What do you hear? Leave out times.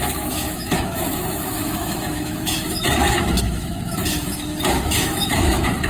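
Automated side-loader garbage truck collecting wheeled carts. Its engine runs while the hydraulic arm grabs, lifts and dumps the carts.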